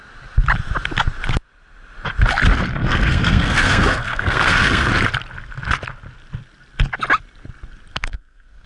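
Breaking surf washing over a waterproof action camera as it is tumbled under the water: a loud rushing churn of water against the housing, cut off suddenly about a second in, a longer churning rush a second later lasting about three seconds, then several sharp knocks and splashes near the end.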